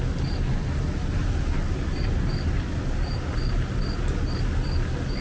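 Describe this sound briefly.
Wind rumbling on the microphone on an open hilltop.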